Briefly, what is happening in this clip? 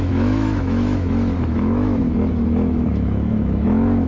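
ATV engine running hard on a muddy trail, its pitch rising and falling again and again as the throttle is worked, over a steady low drone.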